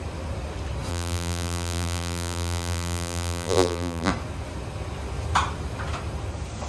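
Steady low hum with a light hiss, and about halfway through a few sharp clinks of a pot lid and spoon against a cooking pot on a gas stove.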